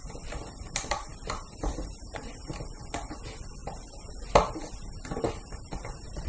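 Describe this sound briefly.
Light, scattered clicks and taps of a loom hook and rubber loom bands on the plastic pins of a band loom as the bands are looped up, over a steady faint hum and hiss.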